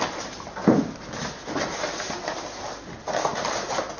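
Sheets of paper being handled and folded by hand, rustling in several short spells, with a dull thump about half a second in.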